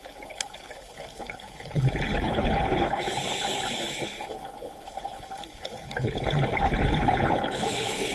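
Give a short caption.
A scuba diver breathing through a regulator underwater.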